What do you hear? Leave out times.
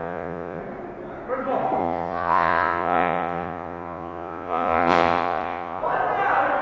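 Voices of children and spectators chattering, echoing in a large indoor hall, with about five sharp knocks of a cricket ball against bat and floor.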